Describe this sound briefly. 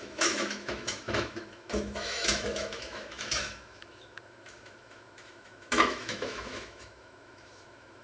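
Water from a kitchen tap splashing into a steel sink in short, irregular bursts while dishes are rinsed.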